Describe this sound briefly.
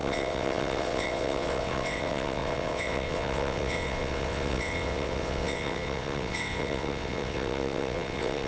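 GE 44-ton diesel switcher locomotive running close by as it moves past.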